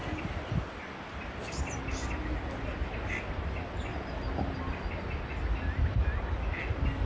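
Small birds chirping in repeated quick clusters of short calls throughout, with a few higher notes, over a low rumble.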